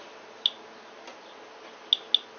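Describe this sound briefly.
Geiger counter clicking at random intervals, about seventeen sharp clicks, sometimes two or three close together, as it counts the radiation from a rainwater sample soaked into a paper towel, a rate near 85 counts per minute.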